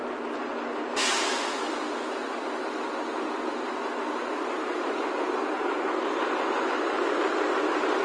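Truck-mounted crane working as it lifts a boat, with a steady mechanical noise. About half a second in there is a sudden sharp hiss that fades within half a second.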